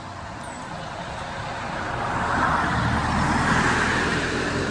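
A road vehicle passing by: tyre and engine noise swells slowly to a peak about three to four seconds in, then fades.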